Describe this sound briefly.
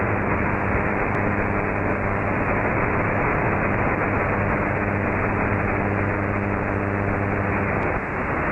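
Shortwave receiver audio in AM mode: hiss and static with a steady hum, as the software-defined radio is tuned between the standard-frequency channels.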